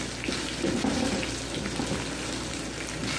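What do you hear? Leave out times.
Chicken strips with tomato and green pepper sizzling steadily in a frying pan while a wooden spoon stirs them, with occasional knocks of the spoon against the pan.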